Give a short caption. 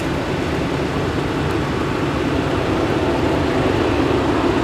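Diesel freight locomotives approaching unseen: a steady low engine drone that grows slowly louder, over a constant hiss of rain.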